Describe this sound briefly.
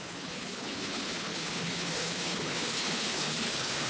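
Case IH MX240 diesel super stock pulling tractor running flat out under the load of the pulling sled: a loud roar with a high steady whine, typical of its turbochargers.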